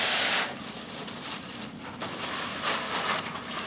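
White foam packing scraping and rubbing as a board is slid out of it, loudest in a rasping slide over the first half-second, then quieter rustling and crinkling of plastic wrap with a few small clicks.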